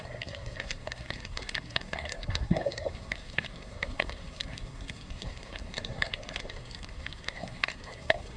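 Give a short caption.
Underwater sound while snorkeling: a steady crackle of many small scattered clicks.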